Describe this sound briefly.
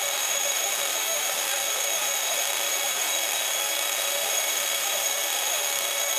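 ComMarker B4 fiber laser engraver rastering a photo onto a black metal card: the galvo scanner gives a steady buzzing whine with several high tones held level.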